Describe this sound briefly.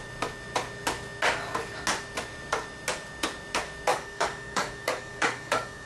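Juggling pins caught hand to hand in a steady cascade.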